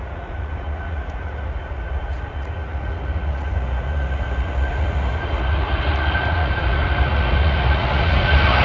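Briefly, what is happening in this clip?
Airbus A340-600's four Rolls-Royce Trent 556 turbofans at takeoff thrust.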